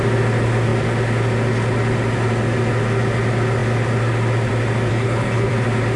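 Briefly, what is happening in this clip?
Diamond DA40 light aircraft's single piston engine and propeller droning steadily in the cockpit during the climb-out after takeoff: a constant low hum with hiss over it.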